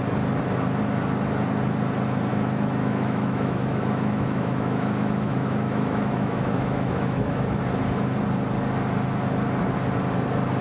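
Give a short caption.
Motorboat engine running at a steady speed, heard from on board, over the rush of water along the hull.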